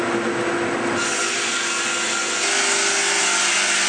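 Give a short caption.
Sawmill line running and sawing logs into boards: saw units and conveyors making a steady, loud mechanical din. The sound changes abruptly several times.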